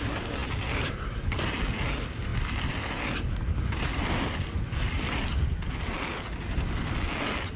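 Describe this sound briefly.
Mountain bike tyres rolling fast over a gravel trail, with heavy wind buffeting on the microphone and a few sharp clicks from the bike.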